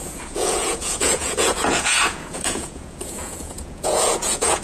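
Chef's knife slicing lengthwise through a peeled eggplant in several drawn strokes into thin slices, with two sharp taps as the blade meets the plastic cutting board.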